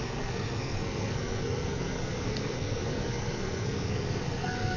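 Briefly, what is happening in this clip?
Steady road and engine noise inside the cabin of a moving car.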